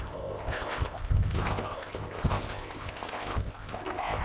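Wind rumbling and buffeting on the camera's microphone as it is carried along the shore, with irregular low thumps of handling, and a faint distant voice near the start.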